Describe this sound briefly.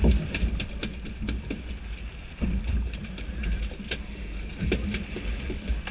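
Boat engine running steadily with a low rumble, under frequent sharp knocks and clicks at irregular intervals.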